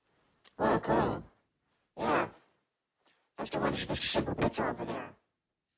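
A person's voice making wordless vocal sounds in three bursts: one about half a second in, a short one near the middle, and a longer, breathier one in the second half.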